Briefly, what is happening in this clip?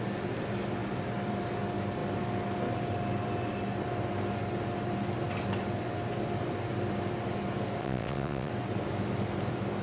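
Steady machine hum with several constant low tones, under a few brief rustles and light knocks of the salmon fillet being handled and wrapped in paper towel and plastic film.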